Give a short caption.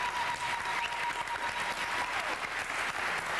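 Large audience applauding steadily.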